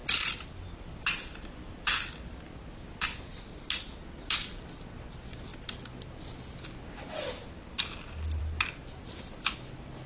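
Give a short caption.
Irregular sharp clicks, about twenty of them at uneven intervals, from a small die-cast toy helicopter with plastic rotor blades being handled and turned in the fingers.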